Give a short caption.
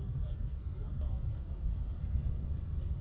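Airflow buffeting the microphone of a selfie-stick camera on a paraglider in flight, a steady low rumble, with faint voices showing through now and then.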